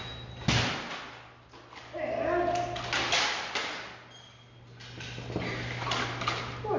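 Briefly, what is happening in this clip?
A plastic printer being smashed by hand.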